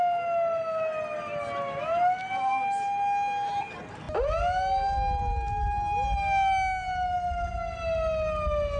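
A siren wailing, its pitch sinking slowly and then sweeping quickly back up, several times over. A low rumble joins about halfway through.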